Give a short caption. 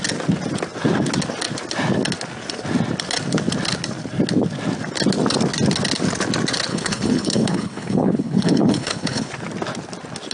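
Mountain bike descending a rough dirt downhill trail, picked up by a handlebar-mounted camera: tyres on dirt with the chain and bike rattling and clattering over bumps, under a steady rush of wind noise.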